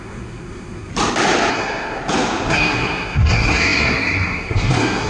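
Squash rally starting about a second in: sharp hits of the ball off rackets and walls, heavy thuds, and shoes squeaking on the wooden court floor.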